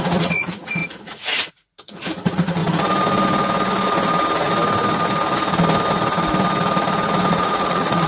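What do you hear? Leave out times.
CNY E900 computerised embroidery machine stitching at a steady, rapid needle rate.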